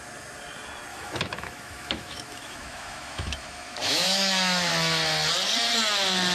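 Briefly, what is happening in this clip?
A few knocks.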